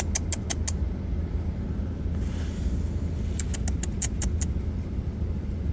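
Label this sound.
clicks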